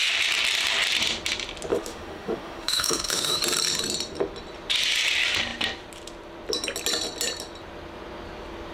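Small white pebbles dropped into a glass vase of water, clinking against the glass in two clusters a few seconds apart. Each cluster comes after a loud rushing sound.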